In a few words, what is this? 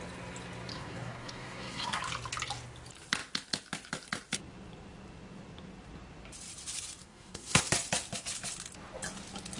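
tap water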